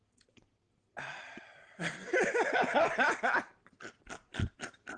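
Two men laughing hard: a loud burst of rapid ha-ha laughter begins about half a second in, then breaks into short, quick gasping laughs near the end.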